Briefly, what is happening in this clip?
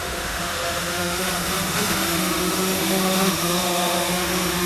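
A ground firework fountain burning, its spraying sparks giving a steady hiss with a strong buzzing drone on top.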